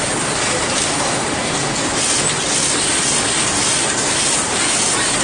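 Industrial sewing machines running with a steady, continuous mechanical clatter and hum.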